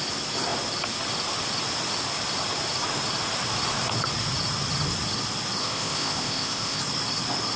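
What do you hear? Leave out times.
Crickets chirping in a steady, evenly pulsing chorus.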